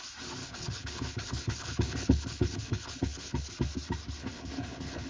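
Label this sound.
rubbing pad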